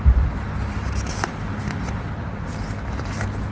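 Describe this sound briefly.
Cards being handled as they are drawn and laid on a table: light clicks and rustles.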